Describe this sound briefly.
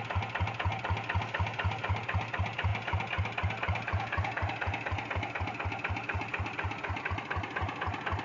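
Kubota walk-behind hand tractor's single-cylinder diesel engine running steadily under load while tilling, with a quick, even chugging beat.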